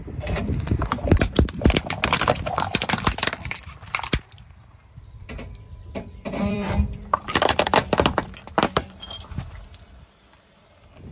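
Plastic dishes filled with jelly cracking and crunching under a slowly rolling car tyre: a dense run of sharp cracks over the first four seconds, a pause, then another burst of cracks from about six and a half to nine seconds in.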